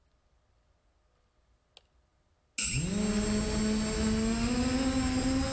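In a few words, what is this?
quadcopter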